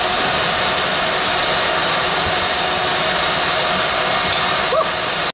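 Vacuum cleaner running steadily with a loud rushing noise and a faint hum, stopping abruptly near the end.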